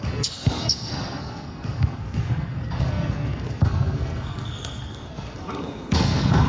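Indoor volleyball being played in an echoing gym: sharp slaps of hands and arms striking the ball, a few short sneaker squeaks on the court early on, and players' voices, louder near the end.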